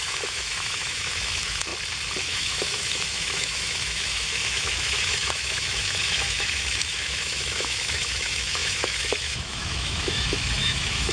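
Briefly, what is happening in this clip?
Hot oil sizzling steadily in a steel wok as frogs and birds fry over a wood fire, with a ladle scraping and clicking against the pan as they are stirred.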